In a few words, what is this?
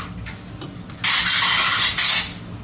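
knife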